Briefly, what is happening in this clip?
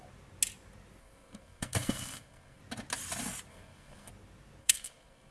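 Irregular clicks, clinks and short scrapes of plastic and metal parts as a PlayStation 4 Slim console is taken apart by hand.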